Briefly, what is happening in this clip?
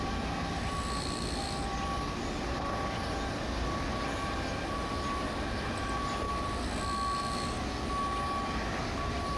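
Steady rumbling background noise of a shipyard and harbour.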